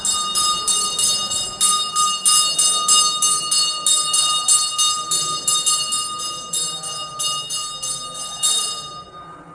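A temple puja bell rings rapidly, with evenly spaced strokes about four or five a second over a steady metallic ring. The ringing fades and stops about eight and a half seconds in.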